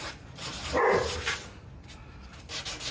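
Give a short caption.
Sandpaper rubbed by hand over a small filler patch on a windsurf board, sanding the filler back flat before painting.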